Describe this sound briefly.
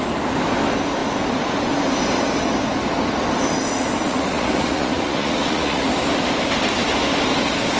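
A long container freight train hauled by a JR Freight EF210 electric locomotive rolls past, its wheels clacking over the rail joints.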